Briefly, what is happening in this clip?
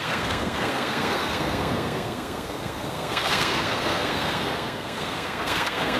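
Ocean surf washing onto a sandy beach.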